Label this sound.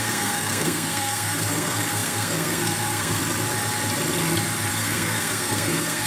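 stepper motor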